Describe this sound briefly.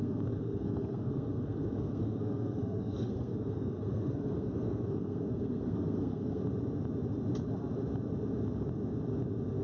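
Steady low drone inside the cabin of an ATR 72-600 turboprop airliner climbing after takeoff. Its engines and propellers run evenly throughout.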